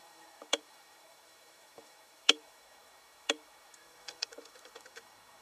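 Three sharp ticks about a second apart, then a quick run of fainter ticks near the end, over a faint steady hum.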